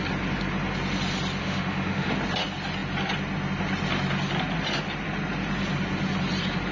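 JCB backhoe loader's diesel engine running steadily under load as the bucket digs soil. There are two sharp knocks from the working machine, the loudest about two and a half seconds in and another about four and a half seconds in.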